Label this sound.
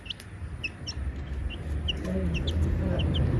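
chicks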